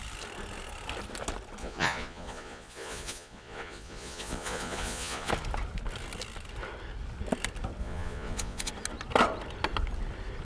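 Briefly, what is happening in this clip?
Santa Cruz Hightower mountain bike being ridden along a rough trail: tyre noise and wind rumble on the microphone, with scattered clicks and rattles from the bike.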